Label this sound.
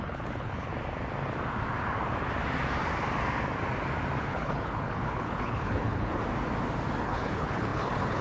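traffic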